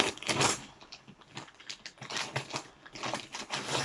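Clear plastic garment bag crinkling and rustling in irregular bursts as it is handled and opened.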